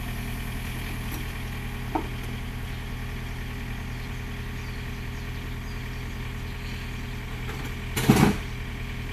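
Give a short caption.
Komatsu PC45MR mini excavator's diesel engine running while it drives down loading ramps off a truck, its travel alarm beeping in a rapid regular on-off pattern, with sharp clanks and knocks as the tracks come over the ramps.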